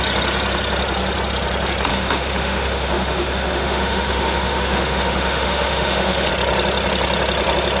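BMW 135i engine idling steadily with a weird noise in it, with a single click about two seconds in. The owners think the noise could possibly be a damaged power steering pump bearing, after the pump came loose and its belt came off twice.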